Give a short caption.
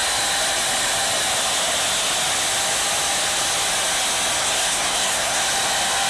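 Portland 14-inch electric chainsaw cutting down through a log: the electric motor runs under load with a steady, loud whine over the rasp of the chain.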